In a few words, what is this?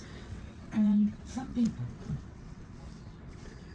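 speech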